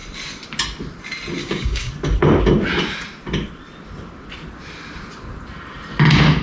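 Screwdriver scraping and clinking against metal engine parts as it is worked around a joint to loosen it, with louder knocks about two seconds in and about six seconds in.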